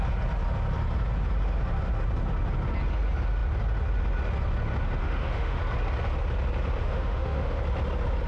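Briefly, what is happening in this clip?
A heavy truck engine idling with a steady low rumble.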